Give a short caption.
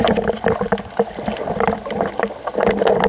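Muffled sea water heard through an underwater camera's housing: sloshing, with many irregular clicks and knocks.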